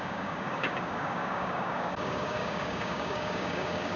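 Ford Cargo garbage truck's diesel engine running steadily, with one small click about a second in.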